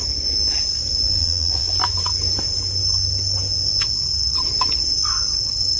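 Steady high-pitched chorus of insects, crickets or cicadas, running unbroken, with a few faint clicks in between.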